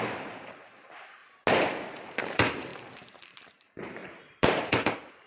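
Aerial fireworks bursting overhead: about eight sharp bangs in uneven succession, several close together near the end, each fading away over a second or so.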